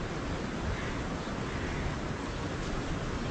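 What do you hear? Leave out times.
Steady outdoor noise of wind gusting on the microphone.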